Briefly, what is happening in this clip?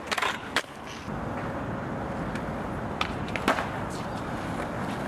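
Skateboard wheels rolling on a hard court surface.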